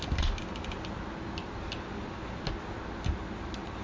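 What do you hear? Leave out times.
Scattered light clicks and knocks of objects being handled.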